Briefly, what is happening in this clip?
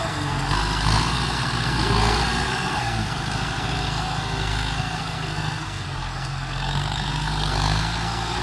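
Kubota tractor's diesel engine running while pushing soil with its front blade, its pitch rising and falling with the load.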